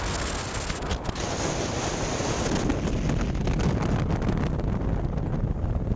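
Wind buffeting the microphone high up in the open air: a steady rushing noise with a deep rumble underneath.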